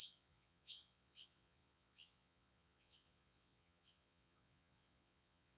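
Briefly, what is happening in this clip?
Insects chirring in a steady, high-pitched drone that never breaks.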